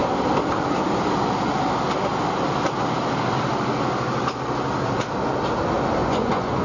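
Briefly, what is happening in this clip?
Bangladesh Railway local train's passenger coaches rolling past close by: a steady rumble with sharp, irregular clicks of the wheels over rail joints.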